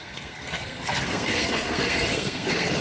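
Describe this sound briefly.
ДП6 diesel multiple unit approaching and passing at speed.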